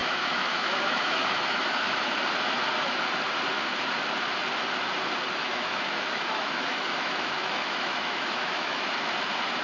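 Ground firework fountain spraying sparks with a steady, even hiss that holds at one level throughout.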